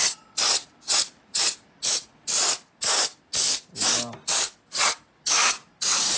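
Canned air duster fired in short hissing blasts, about two a second, then held in one continuous blast of about two seconds near the end, blowing dust out of an amplifier's chassis.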